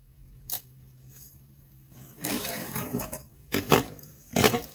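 Handling noises from a disassembled camera body: one small click about a second in, then rustling and clicking of parts against the casing from about halfway, with two sharp knocks near the end.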